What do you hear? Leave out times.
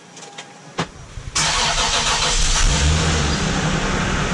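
Toyota Cressida's engine starting: a few clicks.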